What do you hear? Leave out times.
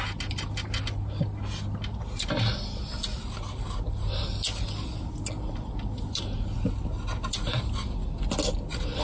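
Eating ice cream from a takeout dish with a plastic spoon: the spoon scrapes and clicks against the dish, with the mouth sounds of eating between strokes.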